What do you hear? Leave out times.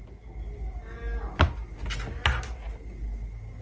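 Hands handling a laptop in a clear plastic hard-shell case.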